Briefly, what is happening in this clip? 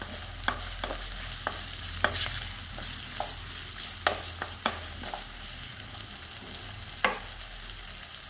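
Chopped onions and whole spices frying in hot oil in a clay kadai: a steady sizzle.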